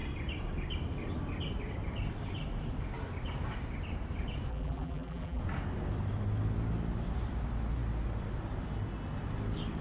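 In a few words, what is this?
bird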